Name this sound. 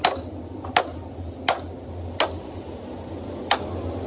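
hammer and chisel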